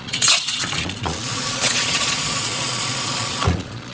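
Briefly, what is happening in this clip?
A kitchen knife knocking and cracking through a spiny lobster's shell on a wooden cutting board, in scattered sharp clicks and thuds.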